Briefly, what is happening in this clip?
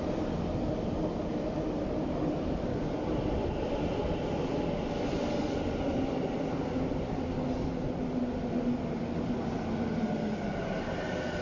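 Tokyu 5050-4000 series electric train with a Hitachi IGBT VVVF inverter.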